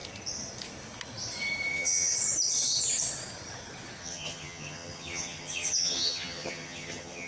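Recorded bird calls played through a Bose FreeSpace 51 outdoor speaker hidden in the grass: many high, falling chirps and whistles, busiest about one and a half to three seconds in and again around five and a half seconds in. A single sharp click about half a second in.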